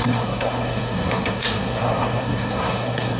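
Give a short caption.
Typing on a computer keyboard: scattered keystrokes.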